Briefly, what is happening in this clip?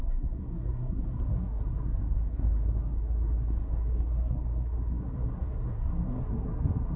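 Ford Fiesta ST's 1.6-litre turbocharged four-cylinder engine running steadily while the car is driven along the road, with a low rumble of engine and tyre noise.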